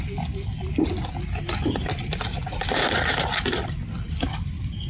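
Metal tongs scraping and clicking lightly against soil and twigs as they close on a millipede: a few scattered short clicks and scratches, busiest about three seconds in, over a low steady rumble.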